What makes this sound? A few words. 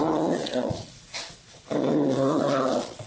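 dog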